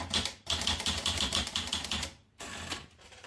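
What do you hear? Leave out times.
Underwood 310 manual portable typewriter: a few scattered clicks while the paper is loaded.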